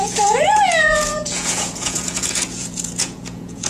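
X-Acto craft knife drawn along a curved line in cardboard: a run of short, dry scratching strokes. It is a repeat pass along the same scored line, needed because the cardboard is thick.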